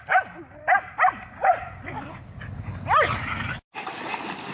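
Small dog barking in quick, high yips: five in the first two seconds, then one more about three seconds in. After an abrupt cut near the end comes a steady wash of flowing river water.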